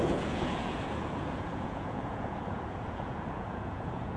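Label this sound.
outdoor ambience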